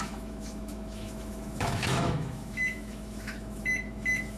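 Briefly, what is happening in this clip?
Microwave oven being loaded and set: a click.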